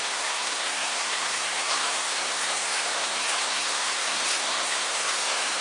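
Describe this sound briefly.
Steady rain: an even hiss with many separate drops ticking through it.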